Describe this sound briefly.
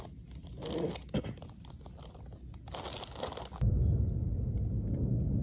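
A crisp packet crinkling and crisps being crunched in irregular bursts.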